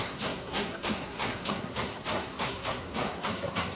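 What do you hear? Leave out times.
Small narrow-gauge steam tank locomotive working under load: quick, even exhaust beats over a steady hiss of steam from open cylinder drain cocks.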